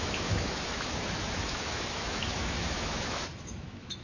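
Heavy rain pouring down on a corrugated roof and paving, a steady dense hiss that cuts off sharply about three and a half seconds in.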